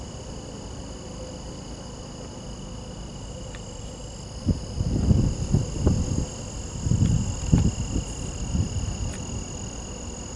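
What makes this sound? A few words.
train horn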